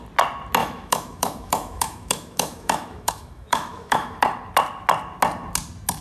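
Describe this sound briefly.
Wooden pestle pounding garlic and red chilies in a wooden mortar.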